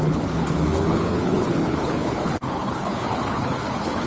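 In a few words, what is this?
siren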